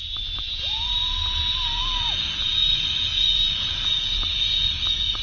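Zipline trolley pulleys running along a steel cable: a steady high whine, with low wind rumble on the microphone. A single held high note sounds for about a second and a half, beginning about half a second in.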